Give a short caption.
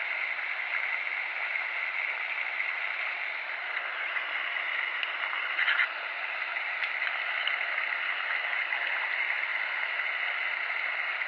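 A steady rushing noise, like running water.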